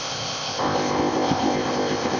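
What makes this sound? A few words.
torch flame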